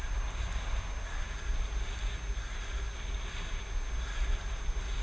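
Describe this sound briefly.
Wind buffeting a helmet-mounted action camera's microphone while riding a bicycle: a steady, fluttering low rumble.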